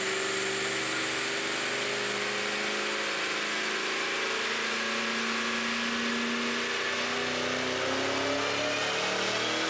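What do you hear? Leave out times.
Supercharged Ford Mustang V8 running under load on a chassis dynamometer, its engine speed climbing slowly and steadily. A high supercharger whine rises in pitch along with the exhaust note.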